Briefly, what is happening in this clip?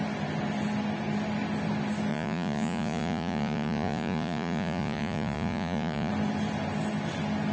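Moving passenger train running at a steady pace: a constant drone with a steady low hum and rolling noise, unchanging throughout.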